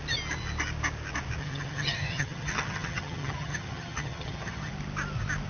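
Mallards quacking and gulls calling: several short calls spread through, over a steady low hum.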